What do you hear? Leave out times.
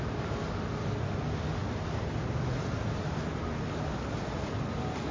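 Steady low rumble of a motorboat cruising past, with the wash of water and wind noise on the microphone.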